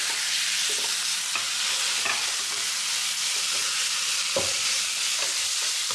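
Raw ground pork sizzling in hot oil with minced shallots in a nonstick frying pan, steady and loud. A wooden spatula scrapes across the pan every half second to a second as the meat is stirred and broken up.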